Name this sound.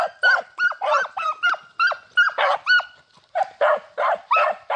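dog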